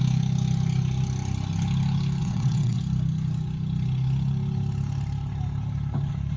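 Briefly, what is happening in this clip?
An engine running steadily at idle: a low, even hum with hiss above it.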